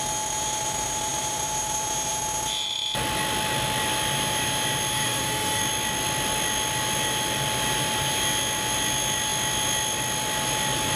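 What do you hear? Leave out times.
Tool and cutter grinder running with a steady high whine as its wheel cylindrically grinds a steel 3/8 bolt turning in the workhead.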